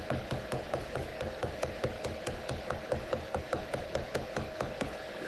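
Wax crayon tapped against paper on a desk in a quick, even series of small ticks, about five a second, dotting on sparkles; the tapping stops near the end.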